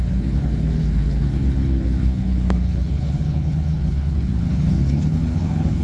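Engines of sports cars creeping past at low speed in a slow queue, an Ultima Sports at its head, making a loud, steady low rumble. There is a single sharp click about two and a half seconds in.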